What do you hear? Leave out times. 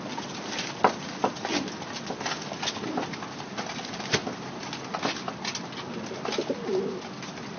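Pakistani high flyer pigeons pecking grain from metal feeder trays, an irregular scatter of sharp clicks, with several low coos among them.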